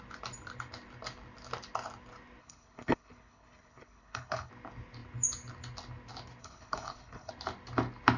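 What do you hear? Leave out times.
Irregular small clicks and taps of tools and parts handled on a laptop chassis as it is taken apart.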